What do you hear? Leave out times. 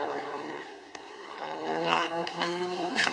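Radio-controlled helicopter in 3D aerobatic flight: its motor and rotor whine glides down and back up in pitch as the manoeuvres load and unload the rotor.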